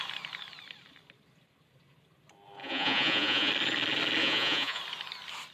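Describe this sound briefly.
Electric drill boring through plywood with a twist bit in two runs, each trailing off as the motor slows.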